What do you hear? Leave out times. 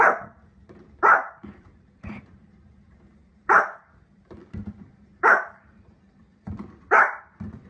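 Small fluffy dog barking.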